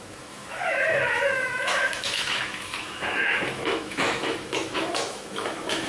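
Biting into and chewing a crispy fried chicken sandwich close to the microphone: irregular crunchy crackles and snaps of the breaded coating between the teeth. A short hum-like voiced sound comes about half a second in.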